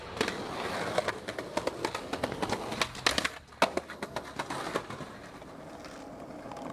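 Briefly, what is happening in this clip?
Skateboard wheels rolling over concrete and pavement, broken again and again by sharp clacks of the board hitting the ground.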